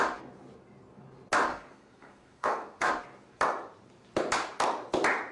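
A slow clap: sharp hand claps, at first about one a second, then faster and from several people from about four and a half seconds in, building toward applause.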